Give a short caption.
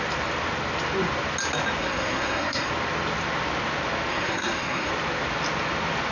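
Chopsticks and a metal spoon clicking against bowls and a stainless pot while someone eats.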